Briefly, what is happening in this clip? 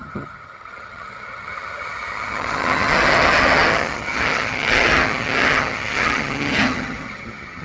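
DB class 120 electric locomotive and double-deck coaches passing through a station at speed: a rush of wheel and air noise that builds as the train approaches.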